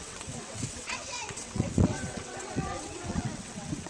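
Background chatter of several people's voices, children's among them, talking at once and not close to the microphone.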